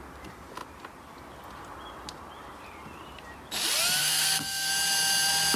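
Cordless drill driving a small screw into the foam of a car door's inner panel. A little past halfway the motor spins up to a steady whine, dips once briefly, then winds down just before the end.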